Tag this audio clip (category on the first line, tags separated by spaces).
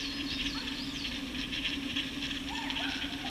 Soundscapes > Nature
raspberry-pi modified-soundscape nature sound-installation weather-data natural-soundscape field-recording alice-holt-forest Dendrophone artistic-intervention soundscape data-to-sound phenological-recording